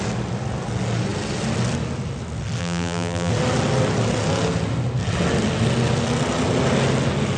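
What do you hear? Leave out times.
Several demolition derby cars' engines revving hard, their pitch rising and falling again and again, with now and then a bang as the cars hit one another.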